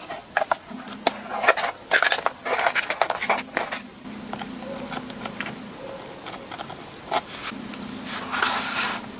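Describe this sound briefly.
Light handling sounds.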